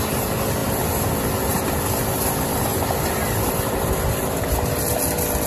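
Double-motor battery knapsack spray pump running steadily, its motor humming as it sprays a jet of water onto a tractor tyre, with a steady hiss of water.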